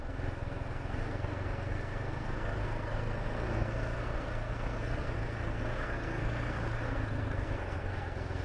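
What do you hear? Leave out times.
Kawasaki KLR 650's single-cylinder four-stroke engine running steadily while the bike rides a dirt trail.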